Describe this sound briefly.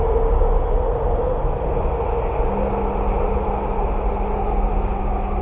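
Vancouver SkyTrain Expo Line car running through a tunnel, heard from inside the car: a continuous rolling rumble of wheels on rail.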